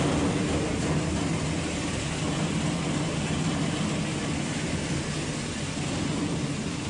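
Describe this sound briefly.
Bano Premac 22-70 Hydro single-shaft shredder running while it shreds copper transformer coils: a loud, steady machine drone with a low hum.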